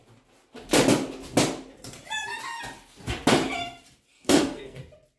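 Balloons being stomped on and popped underfoot on a tiled floor: a series of sharp bangs at irregular intervals, several seconds apart at most.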